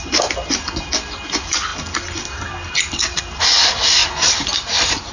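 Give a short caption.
Close-miked eating sounds: irregular wet chewing, crunching and lip smacks as a mouthful of bean sprouts, greens and braised pork belly is chewed.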